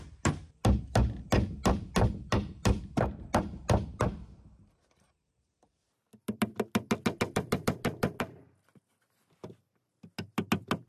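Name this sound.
hammer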